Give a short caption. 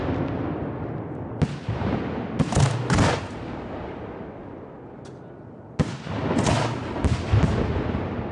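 Professional display firework shells going off in quick succession.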